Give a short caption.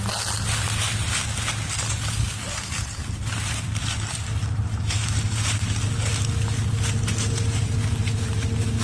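Footsteps and rustling in tall dry grass, over a steady low hum.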